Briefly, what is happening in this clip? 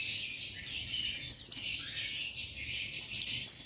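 Buxtoni white-eye (pleci buxtoni) male calling: a rapid, continuous run of high, thin, sharply falling chirps in clusters of several notes with short breaks between them.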